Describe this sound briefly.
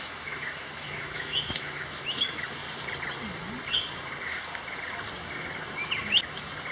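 Birds chirping: many short rising chirps come at irregular intervals over a faint steady background.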